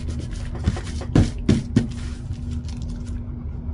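Hands handling and pressing paper on a craft table: soft paper rustling with four short sharp knocks about a second in, the loudest in the middle.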